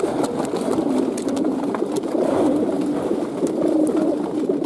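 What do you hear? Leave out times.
Many racing pigeons crowded in a transport crate, cooing together in a continuous low chorus.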